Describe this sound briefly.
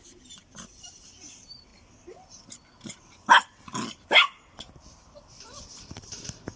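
Tonya Fino spitz dogs at play.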